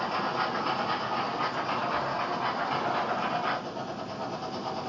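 HO-scale BR 50 model steam locomotive and its tank-car train running past on the layout track: a steady whirring and rattling of the motor and wheels on the rails. It eases off a little about four seconds in.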